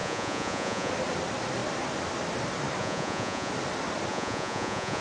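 Steady, even rush of several waterfalls spilling over a broad rock ledge into a river pool.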